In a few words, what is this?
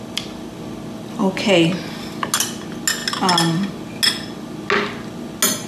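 spoon and glass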